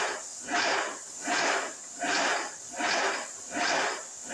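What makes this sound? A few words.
paint sprayer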